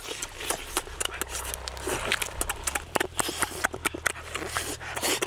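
Close-up eating sounds of a person chewing and lip-smacking on roast chicken, a dense run of irregular clicks.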